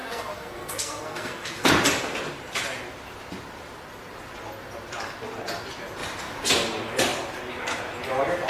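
Indistinct voices talking in a room, with a sudden loud knock about one and a half seconds in and a couple of shorter sharp noises around six and a half seconds in.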